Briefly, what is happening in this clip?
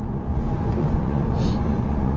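Steady low road and engine rumble heard inside a moving car's cabin.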